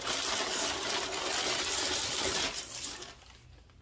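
Plastic shipping bag and packaging rustling and crinkling as clothing is pulled out, with one sharp crackle about two and a half seconds in, then it goes quiet.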